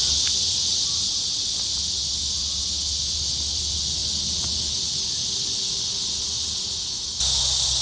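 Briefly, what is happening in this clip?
Cicadas buzzing in a steady, high chorus.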